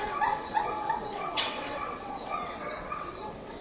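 A dog whimpering and yipping in short high-pitched calls, with a couple of sharp clicks in the first two seconds.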